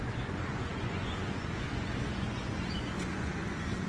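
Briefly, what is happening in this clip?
Steady low rumble of road traffic, with a few faint bird chirps high above it.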